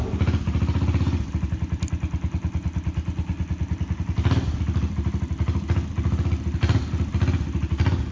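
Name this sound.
motorcycle engine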